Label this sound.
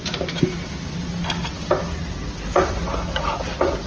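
cat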